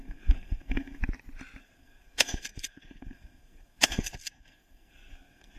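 Heavy footsteps thudding on a grassy bank, with the camera jostling, then two brief clusters of sharp cracks about a second and a half apart as a shotgun is brought up.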